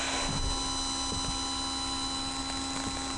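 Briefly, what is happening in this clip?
Steady electrical hum picked up by a webcam microphone.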